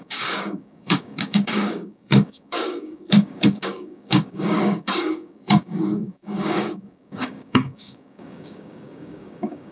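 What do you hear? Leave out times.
Small magnetic balls clicking as they snap onto one another.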